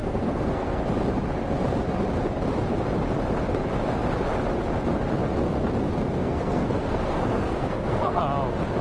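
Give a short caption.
Motorcycle engine accelerating away.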